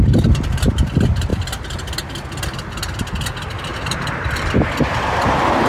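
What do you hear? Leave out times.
1960 Ford pickup's V6 engine running.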